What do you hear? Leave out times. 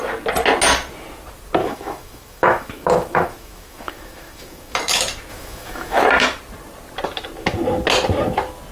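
A spanner and router parts clinking and clattering on a router table's top, with knocks of wooden frame pieces being handled and set down: about a dozen separate clinks and knocks, spaced irregularly.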